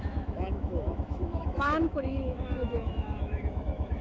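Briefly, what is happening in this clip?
A river boat's engine running with a low, fast, even beat, with a few people's voices over it.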